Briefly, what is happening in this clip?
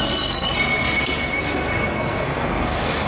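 Automatic carton packing machine for wrapped bouillon cubes running.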